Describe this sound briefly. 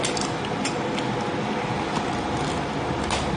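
Snap-off utility knife cutting through a thin wooden sheet, with a few sharp clicks and snaps as the blade works along the cut.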